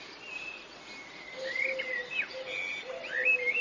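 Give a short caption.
Birds chirping and whistling over a faint steady hiss.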